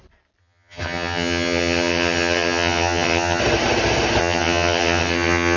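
Electric hand mixer switching on about a second in and running steadily, its pitch rising briefly as the motor comes up to speed. The beaters are whipping egg white and powdered sugar into icing in a glass bowl.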